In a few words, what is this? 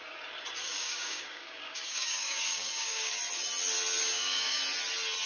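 angle grinder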